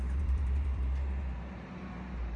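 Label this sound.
garbage truck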